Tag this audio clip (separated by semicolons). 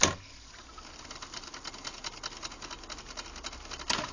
start; stop; turn; tape; play; spin; reel; machine